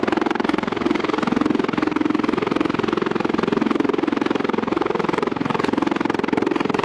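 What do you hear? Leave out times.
Finnish Border Guard twin-turbine rescue helicopter hovering close by while it winches a rescue swimmer. The rotor beat and engine sound stay loud and steady.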